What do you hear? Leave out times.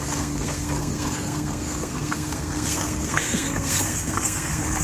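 Water lapping and trickling against a Hobie pedal kayak's hull as it moves along, with wind rumbling on the microphone and a faint steady low hum.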